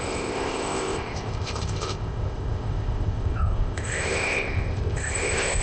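Brushless electric motor of a HobbyKing Yak 54 RC plane spinning its propeller in throttle bursts: a high-pitched whine with propeller noise. It runs at the start and cuts off after about a second, then comes back in two short bursts about three and a half and four and a half seconds in, the last one the loudest and longest.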